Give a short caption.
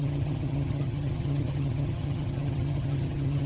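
A boat engine runs steadily at low revs, a constant low drone with no change.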